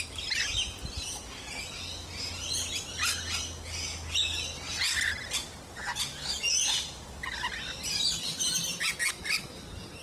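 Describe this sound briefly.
Rainbow lorikeets chattering with many short, high chirping calls, coming in quick clusters with brief pauses.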